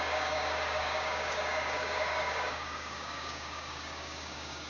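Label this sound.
model train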